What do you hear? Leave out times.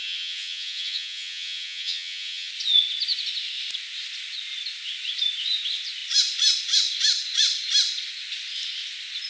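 Small birds singing and chirping: repeated short, high chirps that hook downward.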